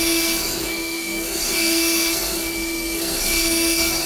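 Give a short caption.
NC-UV0406 UV flatbed printer running a print.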